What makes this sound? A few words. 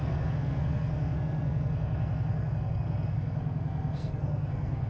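truck engine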